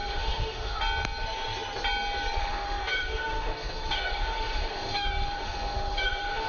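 Temple bell rung repeatedly, struck about once a second, each stroke ringing on in several steady tones, over a steady low rumble.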